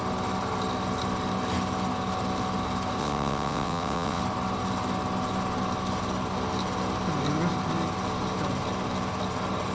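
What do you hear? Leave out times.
CNC-retrofitted Bridgeport milling machine cutting a metal plate with an end mill: a steady machine whine with several held tones over the noise of the cut.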